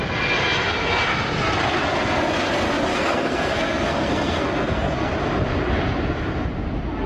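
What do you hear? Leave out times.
Boeing 737-800 jet airliner's CFM56-7B turbofan engines at takeoff power as it rolls past, lifts off and climbs away.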